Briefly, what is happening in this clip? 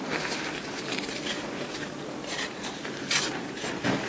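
Hands digging into and sifting a pile of crumbled, green-dyed reformed gym chalk powder: soft, continuous crunching and rustling with scattered small crackles.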